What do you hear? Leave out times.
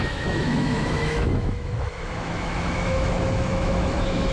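Electric go-kart motor whining, heard from on board the kart, its pitch rising and falling with speed through the corners over a steady rushing noise.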